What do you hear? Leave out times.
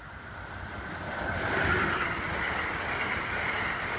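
Amtrak passenger train with Amfleet coaches passing at speed.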